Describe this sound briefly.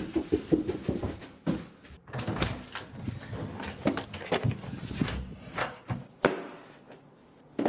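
Household movement and handling noises: a run of knocks, clicks and rustles, including footsteps and a door.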